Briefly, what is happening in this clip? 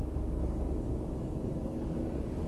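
Police cruiser driving at speed on a rural road: steady engine and tyre rumble heard from inside the car, with a faint drone over it.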